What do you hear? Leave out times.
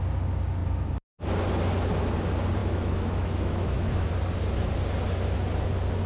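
Cruising motorboat's engine running with a steady low drone under a constant rush of wind and water.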